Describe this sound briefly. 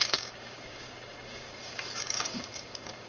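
Small plastic LEGO pieces clicking and rattling as they are handled, picked from a loose pile on a wooden table and fitted together.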